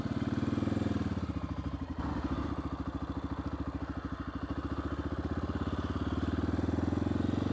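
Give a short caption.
1994 Honda XR650L's air-cooled single-cylinder four-stroke engine pulling away and running under way as the bike is ridden.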